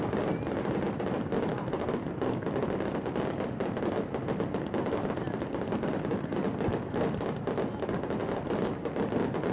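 Fireworks barrage: many shells bursting in quick succession, a dense, unbroken run of bangs and crackling.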